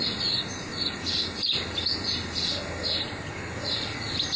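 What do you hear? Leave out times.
Small garden birds calling and singing.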